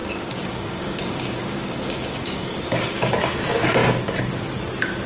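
Metal teaspoon stirring liquid in a small bowl, clinking and scraping lightly against the bowl in scattered soft clicks, the loudest about three and a half seconds in.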